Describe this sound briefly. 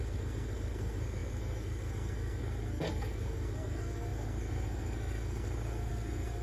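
Wood-Mizer LT40HD portable sawmill's engine running steadily while the log is flipped on the mill bed.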